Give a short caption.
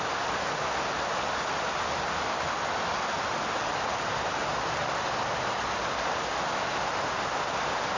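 Water cascading down a sloping artificial waterfall wall and splashing into the pool at its foot: a steady, even rushing.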